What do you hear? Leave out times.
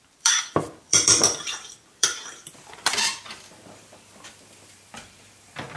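Irregular knocks and clatter of metal kitchenware, each with a short ringing tail. A metal baking tray is drawn out of the oven and set down with a clatter on the gas stove's grates.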